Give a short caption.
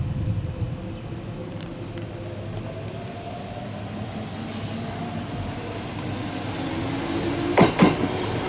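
Kintetsu electric train running past at close range, its wheels clacking over rail joints and a whine slowly rising in pitch underneath.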